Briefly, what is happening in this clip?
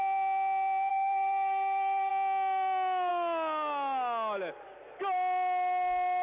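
Argentine radio football commentator's long goal cry.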